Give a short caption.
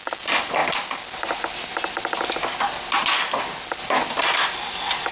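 Hand wrenches working the bolt and nut at the base of a Stryker stretcher's gas spring: scattered metal clicks and taps.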